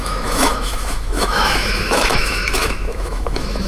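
Cardboard mug box being handled and opened: light rustling and scraping of card, with a few sharp ticks and crinkles.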